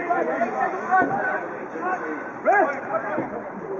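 Voices shouting and calling out across a football pitch, several short calls at a distance, with one louder brief shout nearly three seconds in.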